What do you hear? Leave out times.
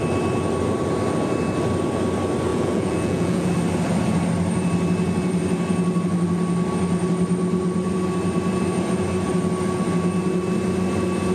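Pilatus PC-7's Pratt & Whitney PT6A turboprop engine and propeller droning steadily in cruise, heard from inside the cockpit, with several steady whining tones over the drone.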